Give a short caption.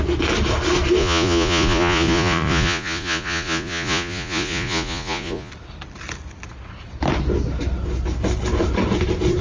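A serrated knife sawing back and forth through cured expanding spray foam filling cracks in a truck dash. The quick scraping strokes come in several spells with short pauses between them.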